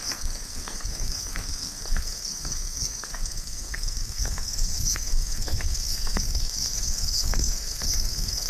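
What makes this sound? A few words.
cicadas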